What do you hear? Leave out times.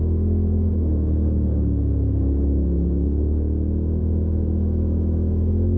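Polaris RZR side-by-side's engine running under way.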